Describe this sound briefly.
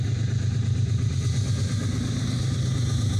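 Diesel locomotives of an approaching train, led by a GE ES44AC, running with a steady low engine drone that grows slightly louder.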